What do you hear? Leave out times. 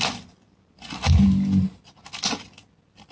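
Dry leaf litter being cut up with scissors: a handful of crisp, irregular snips and crackles of brittle leaves.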